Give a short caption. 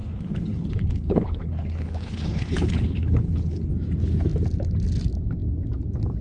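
A small Suzuki outboard motor runs steadily with a low hum, mixed with water washing against the kayak's hull and wind on the microphone. Occasional sharp knocks sound against the hull and gear.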